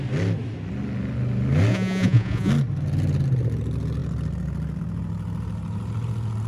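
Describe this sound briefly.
A 1,500-horsepower competition monster truck engine revving hard, its pitch swinging up and down.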